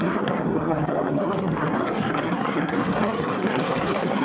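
Strong wind blowing across the microphone: a steady, loud rushing noise without a break.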